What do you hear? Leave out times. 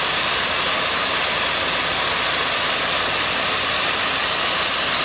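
Wet abrasive blasting nozzle spraying a water and fine recycled-glass mix at low pressure (about 20 psi) onto brickwork, a steady loud hiss as it strips the paint.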